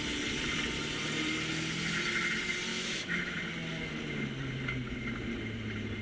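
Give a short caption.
Nissan Micra banger's petrol engine heard from inside the stripped cabin, revs repeatedly rising and falling as the driver accelerates and lifts.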